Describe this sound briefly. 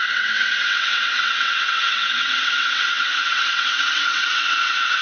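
Car tyres squealing without a break as the car drifts on a smooth concrete floor, one high screeching note holding steady, with the engine's note wavering faintly underneath.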